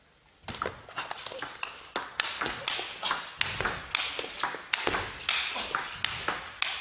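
A table tennis rally: the celluloid ball clicking quickly off the bats and the table, starting about half a second in after near silence, each hit ringing briefly in the hall.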